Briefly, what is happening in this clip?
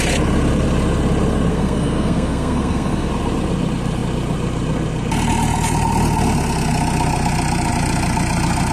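Backhoe loader's diesel engine running and revving, its pitch rising and falling.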